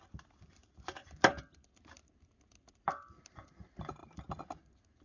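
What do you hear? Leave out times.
Wood fire crackling in a metal brazier, with scattered clicks and small knocks of food preparation at a table.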